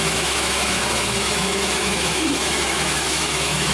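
Hair dryer blowing: a steady, even rush of air with a low hum underneath.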